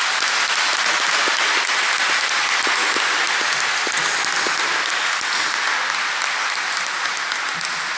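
Audience applause in a large hall: many people clapping steadily, the clapping fading away over the last couple of seconds.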